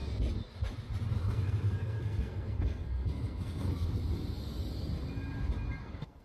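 Bombardier Flexity 2 tram moving close past on its rails: a loud, steady low rumble with a few sharp clicks from the wheels on the track. About six seconds in the sound drops away abruptly to a much quieter background.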